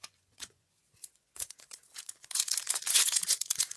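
A few light clicks of cards being set down, then, about one and a half seconds in, the foil wrapper of a trading-card booster pack crinkling and tearing loudly for about two seconds as it is handled and pulled open.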